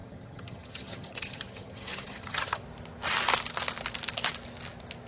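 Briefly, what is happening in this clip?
Ice-laden trees crackling in an ice storm.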